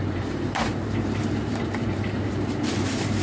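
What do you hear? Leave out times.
Thin plastic shopping bags rustling and crinkling as groceries are handled and packed, with three sharp knocks of items set down on a shop counter, over a steady low hum.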